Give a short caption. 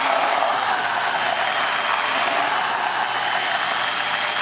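A few light clicks and knocks.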